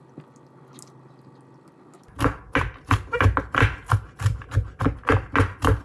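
Kitchen knife chopping mixed nuts (cashews, almonds, pecans) on a wooden cutting board, quick even strokes at about four a second, starting about two seconds in.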